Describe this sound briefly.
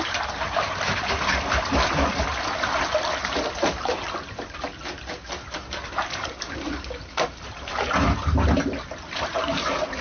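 Muddy water splashing and trickling as people wade and work in a flooded digging pit, with scattered knocks and scrapes of digging tools against stones.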